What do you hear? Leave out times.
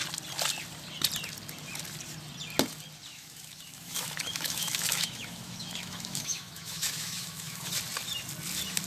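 Lumps of sand cement crumbled and squeezed by bare hands in a basin of muddy water: wet, gritty crunching and squelching with sloshing and many small crackles.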